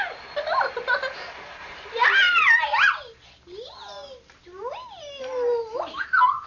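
A young girl giggling and squealing, her high voice sliding up and down in several short spells with brief pauses between.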